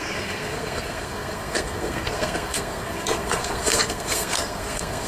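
A handful of sharp metallic clicks and ticks from a folding wire pan stand being handled and opened out, most of them in the second half.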